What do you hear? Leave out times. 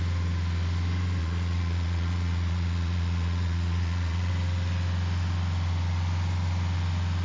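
Rayco RG50 stump grinder's engine running loud and steady, an even hum with no changes in speed.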